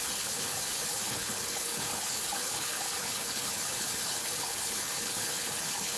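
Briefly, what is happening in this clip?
Kitchen faucet running steadily into a stainless steel sink.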